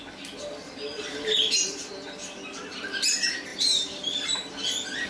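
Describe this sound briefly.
Small parrots squawking and chirping in short, sharp, high calls at irregular intervals, over a faint steady hum.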